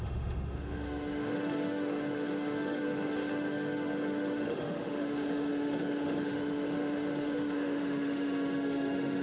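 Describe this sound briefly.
Tata truck cab while driving on a highway: steady engine and road noise.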